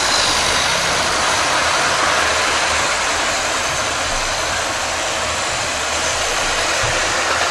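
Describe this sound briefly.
00 gauge model trains running on sectional track: a steady whirr of small electric motors and wheels rolling on the rails.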